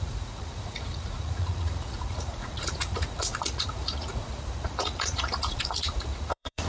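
A raccoon at the water's edge, making small wet clicks and splashes in two short clusters over a steady low hum.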